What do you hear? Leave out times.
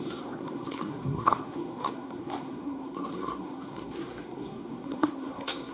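Close-mouthed chewing of French fries, with scattered soft crunches and wet mouth clicks, over a steady low hum.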